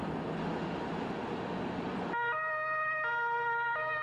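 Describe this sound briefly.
Road traffic noise.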